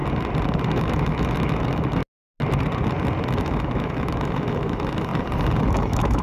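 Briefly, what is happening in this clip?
Steady engine and road noise from a moving vehicle on a wet road.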